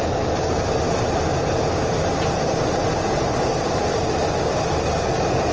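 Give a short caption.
Light aircraft's engine and airflow noise heard from inside the cockpit, a steady dense rumble through final approach and the landing roll.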